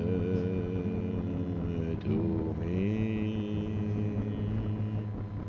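A man's voice singing long, drawn-out notes without clear words, over a steady low acoustic guitar accompaniment. Near the middle the voice slides up to a second long held note.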